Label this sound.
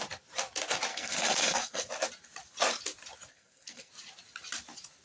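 plastic bag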